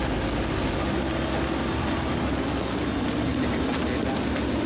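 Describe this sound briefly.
Steady low mechanical hum with rain falling on the wet apron, and a few light taps of footsteps climbing metal aircraft boarding stairs.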